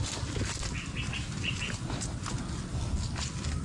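Rustling and handling noises among cucumber vines and leaves, with a quick run of small bird chirps between one and two seconds in.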